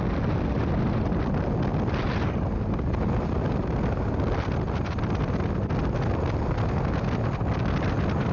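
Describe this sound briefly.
Heavy, steady wind buffeting the camera microphone on a motorcycle riding at road speed, a dense low rumble without a distinct engine note.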